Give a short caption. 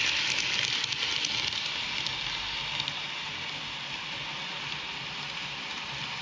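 N gauge model electric train (KATO JR 223-2000 series) running on layout track: a steady rattling hiss of metal wheels on rails over a faint motor hum.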